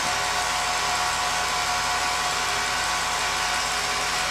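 Film projector running steadily: a constant mechanical whir of its motor and mechanism.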